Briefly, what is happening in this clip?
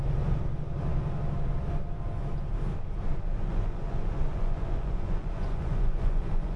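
Heavy truck driving: the diesel engine and road noise make a steady low rumble.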